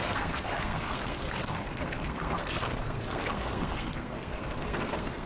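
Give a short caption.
Lake water splashing and trickling around inflatable kayaks as they are paddled, with irregular small splashes from the paddle strokes.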